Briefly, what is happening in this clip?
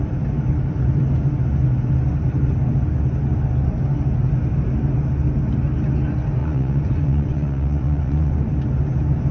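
Steady low rumble of a moving vehicle heard from inside it, with a constant drone and no changes of pace.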